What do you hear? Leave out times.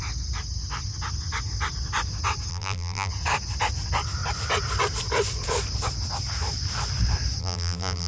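Rottweiler sniffing around in grass and panting.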